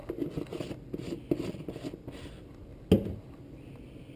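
Paprika being shaken from a spice shaker into a metal bowl of flour: a run of quick shakes, then a single knock about three seconds in.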